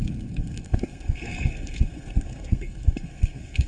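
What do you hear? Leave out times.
Underwater sound picked up by a camera in its waterproof housing. A muffled low rumble of water moving past is dotted with frequent sharp clicks and knocks.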